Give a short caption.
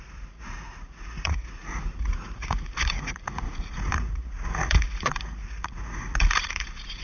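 Ice-axe picks and crampons striking into the water ice of a frozen waterfall.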